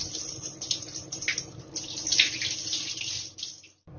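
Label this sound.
water tap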